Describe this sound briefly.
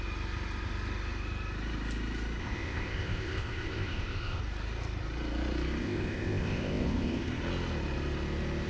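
Honda CRF250L's single-cylinder four-stroke engine running as the motorcycle is ridden.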